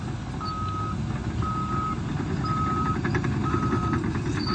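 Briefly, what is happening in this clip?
Caterpillar crawler bulldozers' diesel engines and steel tracks running under load.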